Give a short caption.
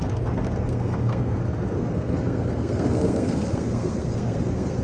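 Automatic car wash air-dryer blowers running with a steady, loud roar, heard from inside the car.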